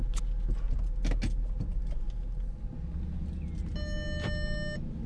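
Inside the cabin of a VW Touareg V8 petrol on the move: steady engine and road rumble with a few knocks and rattles in the first two seconds. About four seconds in, a warning chime starts beeping in long tones, roughly a second on and half a second off: the handbrake warning, because the car is being driven with the handbrake still up.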